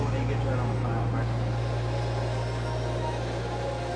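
A steady low hum, with indistinct voices over it for the first second or so.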